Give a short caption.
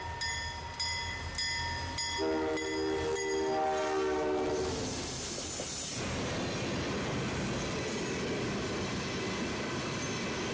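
A bell rings steadily as two Canadian Pacific SD40-2 diesel locomotives approach.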